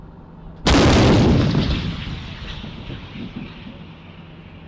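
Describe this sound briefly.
M109 Paladin 155 mm self-propelled howitzers firing. A very loud opening blast ends abruptly.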